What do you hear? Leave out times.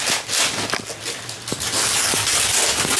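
Gloved hands and gauze rustling and crinkling as an abscess on a dog's face is squeezed, in irregular bursts with a few sharp clicks.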